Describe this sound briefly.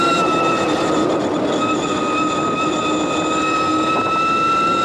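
Electric ATV's motor whining at a steady high pitch while riding, over a rushing noise.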